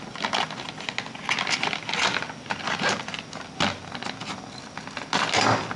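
Thin plastic bucket being cut up by hand, the plastic crackling with irregular sharp snaps and crinkles, and a louder run of cracks about five seconds in.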